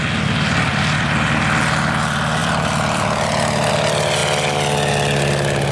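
Boeing Stearman Model 75 biplane's radial engine and propeller at full takeoff power as it lifts off and passes by, the pitch sliding gradually lower in the second half as it goes past.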